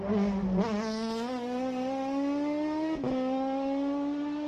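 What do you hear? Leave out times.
Suzuki GSX-R1000 inline-four motorcycle engine in a race car revving very high, climbing in pitch through the gears with a brief break at each upshift.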